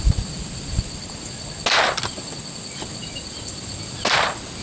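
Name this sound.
rifle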